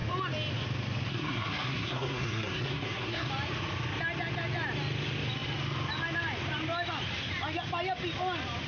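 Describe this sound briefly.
Busy market street ambience: a steady low rumble of traffic under people talking.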